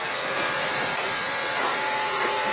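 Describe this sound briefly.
Corded electric dog-grooming clippers running steadily with an even buzz as they shave a dog's coat, with a few faint clicks.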